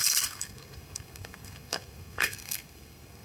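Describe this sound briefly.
Small plastic cases of sprinkles and clay slices being opened, handled and shaken: a scattering of sharp plastic clicks and short rattling shakes as the bits fall out, a dozen or so events with quiet between them.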